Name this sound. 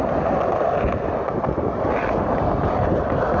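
skateboard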